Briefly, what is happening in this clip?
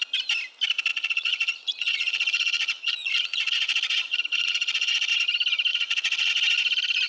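Vulturine guineafowl calling repeatedly.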